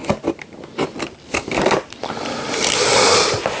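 A hand-held blade cutting into a cardboard toy box: a few small clicks and scrapes at first, then a longer scraping cut from about halfway, ending in a short sharp rasp.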